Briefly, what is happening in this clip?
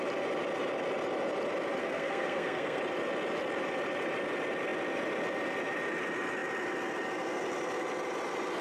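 Scale RC 8x8 truck, a model of the MAZ-537, running with a steady engine sound as it drives slowly over gravel, with a faint steady high whine above it.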